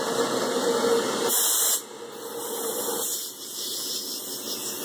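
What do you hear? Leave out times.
Compressed-air blow gun hissing in bursts as it blows coolant off a freshly CNC-milled plate.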